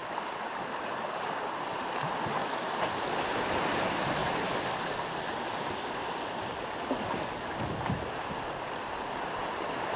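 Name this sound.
river rapids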